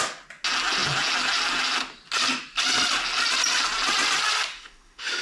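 Cordless power tool run in several bursts, the longest about two seconds, spinning out bolts on a Honda Z50 mini bike engine.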